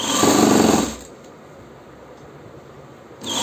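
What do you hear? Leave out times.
Sewing machine stitching a seam in three runs.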